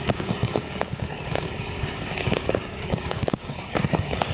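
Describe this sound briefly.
Heavy rain on a motorcycle ride: a steady hiss of rain and wet tyres, broken by many irregular sharp taps of raindrops striking the phone and its microphone.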